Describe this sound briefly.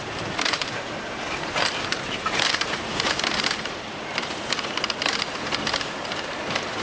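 Bus cabin noise.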